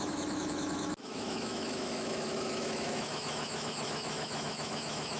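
Helicopter engine and rotor running steadily on the ground. It is heard first from inside the cabin, then, after a sudden cut about a second in, from just outside the open door, where a fast, regular beat of the rotor blades comes through.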